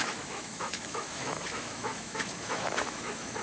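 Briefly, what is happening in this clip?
Bernese Mountain Dog moving about on concrete steps: scattered sharp clicks and taps at irregular times over a steady background hiss.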